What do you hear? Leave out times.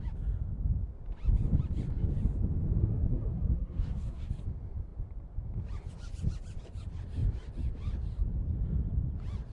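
Wind buffeting the microphone, a constant uneven low rumble. Over it come about six short bursts of scratchy rustling and rubbing from the angler's clothing and pole as he plays a hooked fish on a long fishing pole.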